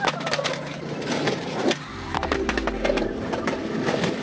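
Skateboard knocking and clattering on concrete steps, with repeated sharp hits of the wooden deck and wheels on the stairs. A low rumble comes in about two seconds in.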